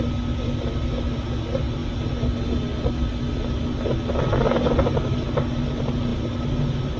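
Steam rushing out of an Instant Pot's pressure-release valve during a quick release, a steady rushing noise, with a brief louder sputtering burst about four seconds in.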